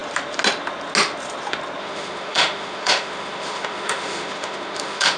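Plastic retaining clips of an Alienware M18x R2 laptop's front panel, above the keyboard, popping loose as the panel is pried up by hand. About eight sharp clicks and snaps come at uneven intervals.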